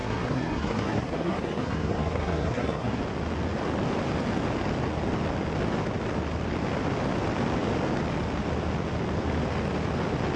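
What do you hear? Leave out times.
Single-engine light aircraft's piston engine and propeller running steadily in a climb after take-off, heard through heavy wind rush on an externally mounted camera microphone.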